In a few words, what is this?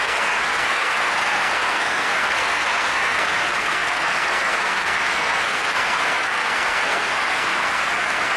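audience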